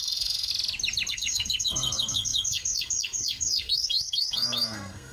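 Domestic canary singing: a fast buzzy trill, then a long run of quick high whistled notes, each falling in pitch, that spread out and stop about five seconds in.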